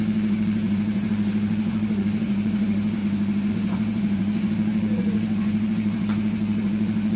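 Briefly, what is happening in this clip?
A boat engine idling nearby, a steady low hum that holds the same pitch and level throughout.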